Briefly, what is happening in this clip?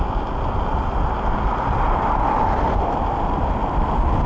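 Steady rush of air and tyre noise from a SpeedWay Mini 4 electric scooter riding along a city road among car traffic.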